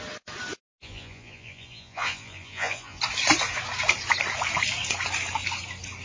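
Ducklings peeping rapidly and repeatedly, with light splashing of water in a shallow paddling pool; the peeping begins about one and a half seconds in.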